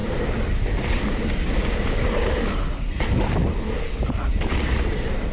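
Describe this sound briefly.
Mountain bike ridden fast down dirt singletrack: wind rumbling on the microphone, with tyres running over dirt and leaf litter and frequent short rattles and knocks as the bike goes over bumps.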